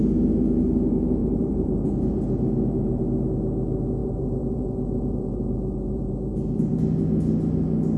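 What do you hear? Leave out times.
A 39-inch Nepalese wind gong ringing with a dense, sustained shimmer of overlapping low tones and a slow throbbing pulse underneath.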